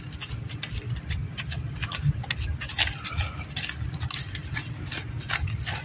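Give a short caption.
Young macaque eating: faint, irregular small clicks and crunches of chewing, over a steady low rumble.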